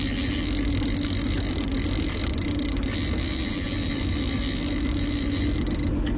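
A boat's outboard motor running steadily with a low hum, holding the boat against the current while back trolling. A faint high-pitched whine rides above it and cuts off near the end.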